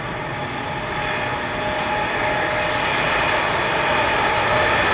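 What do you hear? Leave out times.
Container freight train hauled by an ERS Railways Class 189 electric locomotive approaching. Its running noise on the rails, with a steady whine, grows steadily louder as it nears.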